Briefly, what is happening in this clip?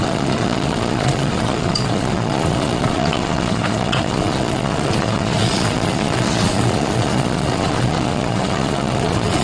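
Pot of kimchi broth and vegetables simmering, a steady bubbling hiss over a low hum, with a few faint clicks.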